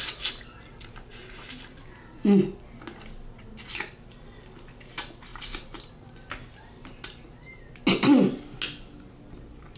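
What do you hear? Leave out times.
Chewing on lobster and snow crab meat, with scattered short clicks and a few brief sounds from the throat.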